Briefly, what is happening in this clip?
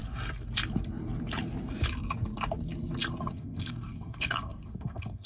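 Close-miked chewing of fatty, crispy-skinned meat, with open-mouthed smacking and crunching: short wet clicks and crunches at irregular intervals.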